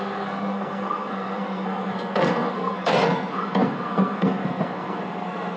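Enamel baking dish being set into an open oven: four or five sharp knocks and clatters of the dish and wire rack about halfway through, over a steady hum.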